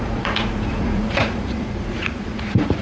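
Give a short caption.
Tarot cards being shuffled and handled on a table.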